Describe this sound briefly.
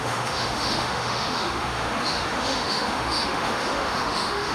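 Small birds chirping again and again, short high chirps throughout, over a steady low background hum.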